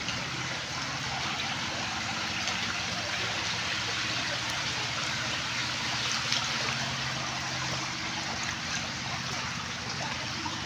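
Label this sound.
flowing water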